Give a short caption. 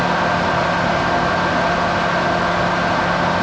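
A 13 kW three-phase induction motor runs steadily with its hum and cooling-fan whine.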